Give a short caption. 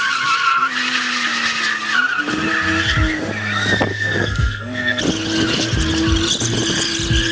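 Drift cars on track, engines revving hard with rising and falling pitch and tyres squealing as they slide.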